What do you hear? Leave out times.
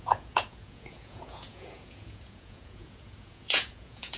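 Small plastic clicks and taps from handling a Thomas & Friends Minis toy train and fitting it onto a plastic toy piece. A few faint scattered ones.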